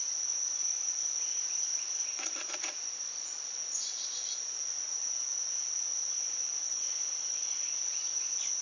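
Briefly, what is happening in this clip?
A steady, high-pitched insect chorus that never lets up, with a few faint short bird chips over it and about five brief rattling bursts spread through.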